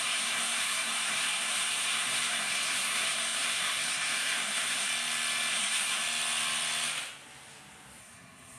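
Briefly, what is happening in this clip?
Portable electric pressure washer running steadily, its motor hum mixed with the hiss of the water jet, used to wash a split-type aircon indoor unit.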